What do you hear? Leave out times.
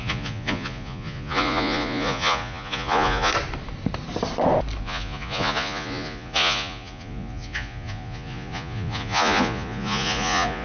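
Old, brittle leather on a wooden dagger scabbard being cut and pried loose with a small folding utility knife, with the brass end fitting worked off. Irregular crinkling, tearing and scraping, broken by sharp clicks, a few of them loud.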